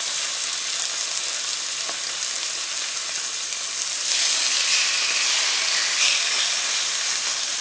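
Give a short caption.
Boneless chicken thigh fillets searing in hot olive oil in a stainless steel pot.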